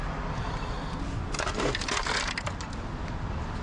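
Broken glass and crash debris crunching underfoot: a cluster of sharp crackles and clicks lasting about a second, starting about one and a half seconds in, over a steady low rumble.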